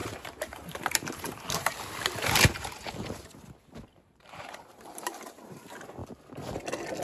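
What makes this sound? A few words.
hand saw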